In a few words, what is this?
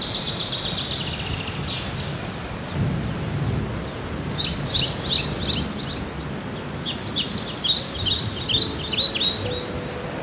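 bird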